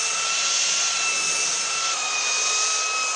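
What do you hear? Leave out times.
Handheld electric belt sander running steadily while sanding a wooden tabletop: a high motor whine over a hiss.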